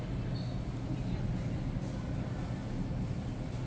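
Steady low rumble and hum of supermarket refrigeration and air handling around an open refrigerated cheese case.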